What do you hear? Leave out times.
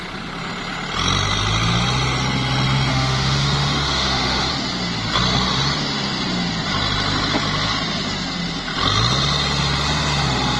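Kubota M6040 tractor's diesel engine working under load through deep mud and water, its revs rising and falling again and again as the driver pushes on.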